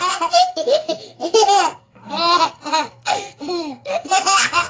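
A baby laughing hard in repeated bursts of giggles, strings of short breathy 'ha's with brief pauses between the bursts.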